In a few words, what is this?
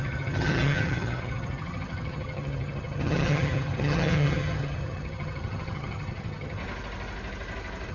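motorcycle engine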